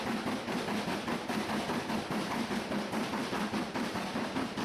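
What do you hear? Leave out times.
LMS Stanier Black 5 two-cylinder 4-6-0 steam locomotive working hard up a steep bank, its exhaust beating in a steady, even rhythm, with the coaches' wheels rolling and clattering over the rails.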